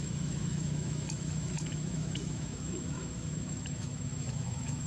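Steady low hum of an engine running, with a constant high-pitched whine and a few faint clicks.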